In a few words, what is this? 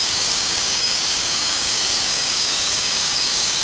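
panel saw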